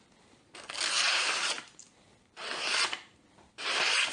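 A chef's knife blade slicing down through a sheet of paper held in the air, in three separate rasping strokes about a second apart: a paper-cutting test of how sharp the edge is.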